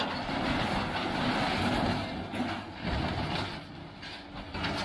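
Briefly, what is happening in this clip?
Scrap-handling excavator with a grapple grabbing scrap steel off a trailer: a steady engine hum under metal scraping, crunching and clanking.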